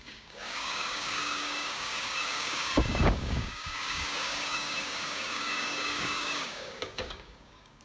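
Handheld hair dryer blowing a client's hair: switched on under a second in, running steadily with a steady whine for about six seconds, then shut off around seven seconds. A brief, loud low rumble about three seconds in.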